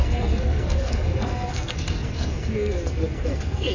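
Outdoor street ambience: a steady low rumble of traffic, with faint voices of people in the background.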